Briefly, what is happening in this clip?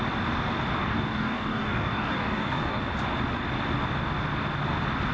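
Steady outdoor background noise like distant traffic.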